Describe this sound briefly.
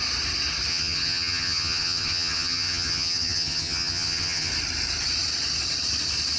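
A steady rushing hiss, like running water, that starts abruptly and holds even, with most of its energy in the upper range.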